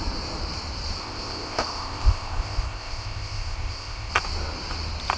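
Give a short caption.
Steady high-pitched chirring of insects, with a low steady rumble beneath.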